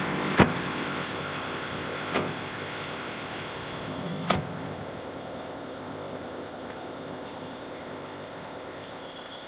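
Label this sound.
motor vehicle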